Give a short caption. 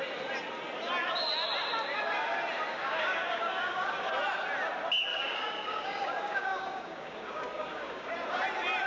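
Many voices chattering in a large hall, cut by five short, steady, high whistle blasts at slightly different pitches: referees' whistles on the wrestling mats.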